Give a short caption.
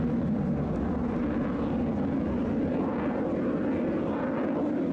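Jet noise from a Dassault Rafale C's twin Snecma M88 turbofans as the fighter pulls a tight display turn. A loud, steady rumble that swells and eases slightly without a break.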